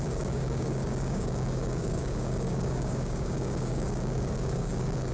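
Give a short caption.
Yak-52's nine-cylinder M-14P radial engine and propeller droning steadily and loudly in flight, heard from inside the cockpit, with a strong low hum and no change in pitch.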